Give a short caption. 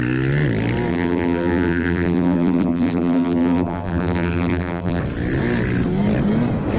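Dirt bike engine under way, its revs rising and falling again and again as the rider works the throttle and shifts.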